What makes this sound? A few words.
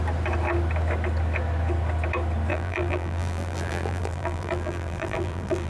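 oil filter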